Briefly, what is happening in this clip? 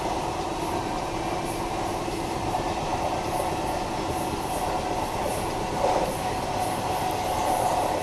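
Passenger train running steadily along the line, heard from on board: a continuous rumble and rail noise with a couple of faint knocks.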